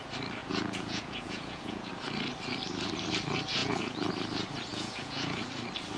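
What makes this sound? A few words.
cat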